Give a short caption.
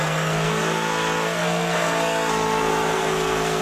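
Naturally aspirated racing engine of about 2,000 horsepower on an engine dynamometer, pulled at full throttle under load, its pitch climbing steadily toward 8,000 rpm.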